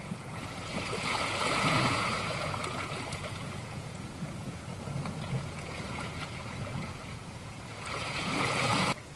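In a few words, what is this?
sea water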